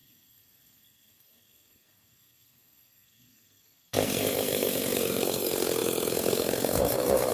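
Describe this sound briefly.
Two-stroke chainsaw cutting into a standing tree trunk at high revs, its engine note wavering up and down as the chain loads and frees in the cut.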